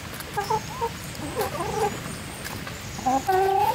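Chickens clucking: a few short clucks in the first two seconds, then a longer, louder call near the end.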